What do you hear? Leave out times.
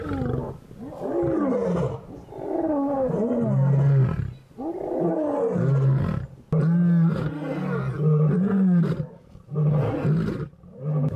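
A lioness roaring.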